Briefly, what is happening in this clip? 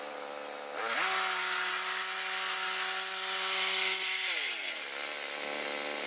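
The small gas engine of a Woodland Mills HM122 portable band sawmill running under throttle, its pitch dropping and climbing back several times, over a steady cutting hiss.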